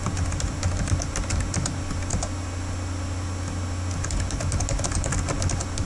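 Typing on a computer keyboard: a loose run of keystrokes, a pause of about two seconds, then a faster run of keystrokes near the end, over a steady low hum.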